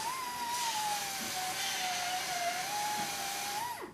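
Pneumatic grinder grinding on a car's metal body: a steady, loud high whine over the hiss of grinding. The pitch wavers a little as the wheel is pressed to the work, and it cuts off suddenly at the end.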